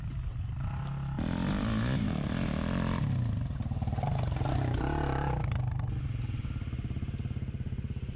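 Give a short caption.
Truck engine labouring up a steep, rocky four-wheel-drive road.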